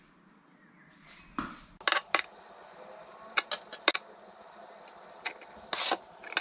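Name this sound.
handling noise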